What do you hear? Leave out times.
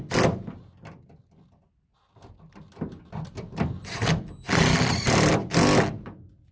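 Cordless impact driver with a socket, running in three bursts to tighten bolts on a truck mirror mount.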